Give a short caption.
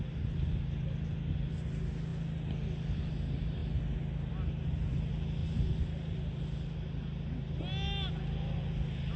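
Soccer-match sideline ambience: scattered distant voices of players and spectators over a steady low drone.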